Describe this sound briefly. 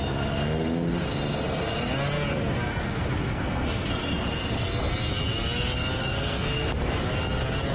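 Motorcycle engines running and revving while riding, their pitch rising and falling again and again over a steady rush of noise.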